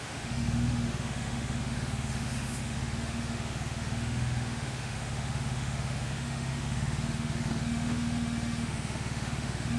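Off-road vehicle engine running steadily at low revs with a low, even hum while crawling over rocks.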